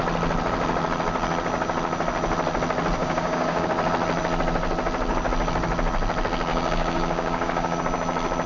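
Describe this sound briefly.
Helicopter turbine and rotor noise, heard steady and loud from aboard the helicopter, with a constant whine over a low drone.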